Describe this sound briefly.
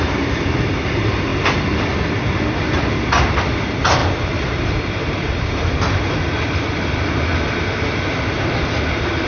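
Narrow-gauge freight train with GE diesel-electric locomotives passing.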